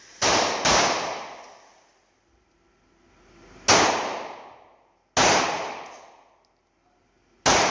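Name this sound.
pistol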